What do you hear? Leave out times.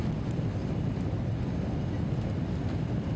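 Airbus A330 twin-engine jet on its takeoff roll, heard from inside the cabin: engines at takeoff thrust and wheel rumble blend into a loud, steady, deep noise.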